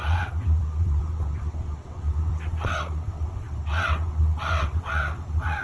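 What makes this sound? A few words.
raven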